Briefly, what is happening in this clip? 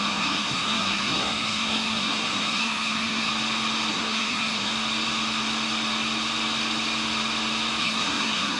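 Cincinnati tool and cutter grinder running at steady speed with its 100-grit diamond cup wheel spinning: a constant motor hum with a high whine.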